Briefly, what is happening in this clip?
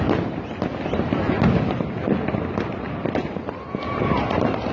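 Many fireworks and firecrackers going off across a city: a dense, irregular run of sharp bangs and crackles over a continuous rumble of more distant bursts.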